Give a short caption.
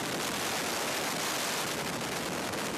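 Loud, steady rush of freefall wind on a skydiver's helmet-camera microphone.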